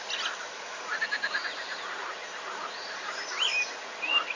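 Birds chirping over a steady outdoor background hiss: a quick run of notes about a second in, and a couple of short rising-and-falling calls near the end.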